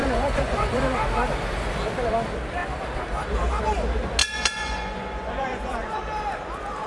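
Steady hubbub of a large arena crowd; about halfway through, a boxing ring bell is struck with a sharp clang that rings on for a couple of seconds, signalling the start of the round.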